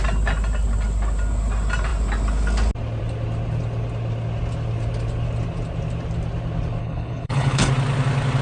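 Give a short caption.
John Deere diesel tractor engines running steadily, heard across several short clips; the engine note jumps to a different pitch at each cut. A couple of sharp knocks stand out.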